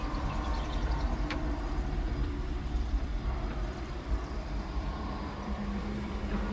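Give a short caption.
5-ton electric forklift truck driving with a loaded stack of boards on its forks: a steady low rumble with an electric motor hum, and a few short knocks and rattles.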